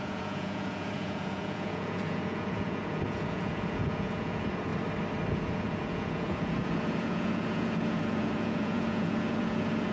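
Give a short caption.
Steady mechanical hum with a rushing hiss, like ventilation or aircraft ground equipment running, growing slightly louder, with a few faint knocks.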